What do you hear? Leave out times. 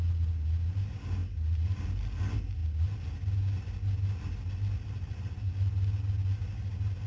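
Holden VL Commodore drag car's race engine, heard from inside the cabin, running at a lumpy, uneven idle.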